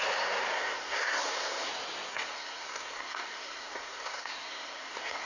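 A person breathing sharply or sniffing twice, close to the microphone, the second about a second in. Faint scattered clicks follow over a low outdoor hiss.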